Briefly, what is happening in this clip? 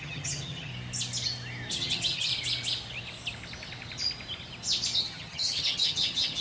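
Many birds singing at once in a spring evening chorus by a river.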